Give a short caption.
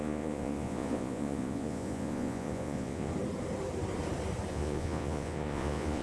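Interior running sound of an Osaka Municipal Subway 70 series linear-motor train: a steady rumble of wheels and car body.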